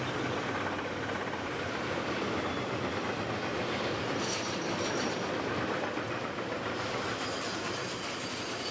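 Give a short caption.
Electric freight train passing close.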